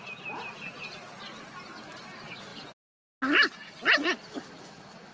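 Young puppies, about seven weeks old, giving three sharp yips while play-fighting, about three and a half seconds in, just after the sound cuts out briefly. Before that there is only faint outdoor background with a quick run of high chirps.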